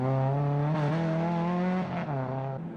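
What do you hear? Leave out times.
Nissan Sunny GTI rally car's engine at high revs.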